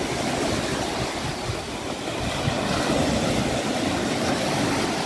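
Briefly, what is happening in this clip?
Small sea waves breaking at the shoreline and washing up the beach. The surf swells and eases with each wave.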